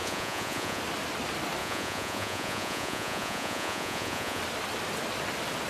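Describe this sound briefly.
Steady rain falling: an even, unbroken hiss of drops that holds at the same level throughout.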